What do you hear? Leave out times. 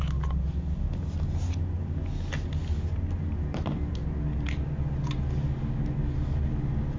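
Low steady drone of a film's ambient sound bed, with scattered faint clicks and crackles.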